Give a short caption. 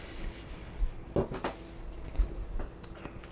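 A man drinking beer from a glass, with faint swallowing sounds.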